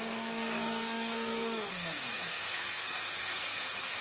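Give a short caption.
Home-built CNC router's Chinese spindle running as it mills white acrylic sheet, a loud steady noise, with the stepper motors whining in several tones that shift in pitch as the axes move.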